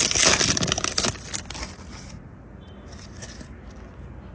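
Foil wrapper of a Yu-Gi-Oh booster pack being torn open and crumpled by hand: loud crinkling in the first second or so, dying away to a few faint rustles as the cards are taken out.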